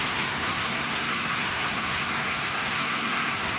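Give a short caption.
Shallow stream running over stones: a steady rushing of water, with a constant high-pitched whine above it.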